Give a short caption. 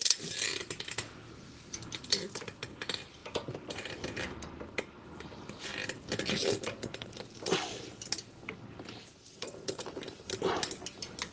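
Ratcheting torque wrench clicking in irregular spurts as it tightens a brake caliper bracket bolt toward its 148 ft-lb setting, with light metal clinks of tools in between.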